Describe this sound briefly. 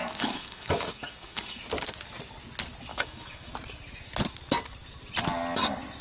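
Metal tongs clicking and clinking against a wire grill rack and a stainless steel plate as grilled shrimp are lifted off and set down, in irregular sharp knocks.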